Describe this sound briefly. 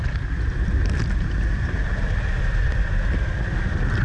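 Water pouring over a weir onto a GoPro: a loud, steady rush of falling water right on the camera, with scattered sharp ticks.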